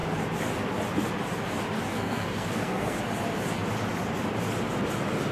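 A cloth duster wiping chalk off a blackboard: a steady rubbing hiss of cloth across the board, stroke after stroke.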